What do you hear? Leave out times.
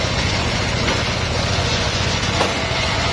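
Homemade circular sawmill ripping a log lengthwise.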